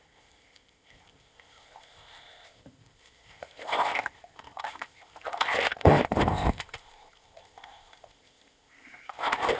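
Water sloshing and gurgling around a camera at the surface as it dips in and out of icy water, in three loud bursts, the longest in the middle.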